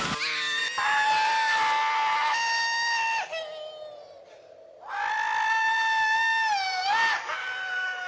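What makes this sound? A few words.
scream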